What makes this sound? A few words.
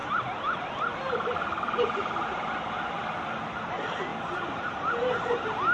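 siren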